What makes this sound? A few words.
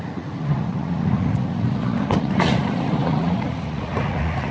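soccer ball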